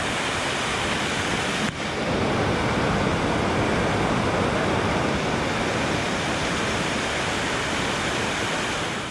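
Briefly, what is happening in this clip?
Steady rush of a small waterfall cascading over boulders into a shallow pool.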